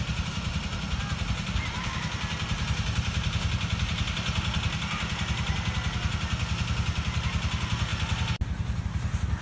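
A small engine running steadily in the background, with chickens calling faintly over it; a clearer, falling call comes near the end.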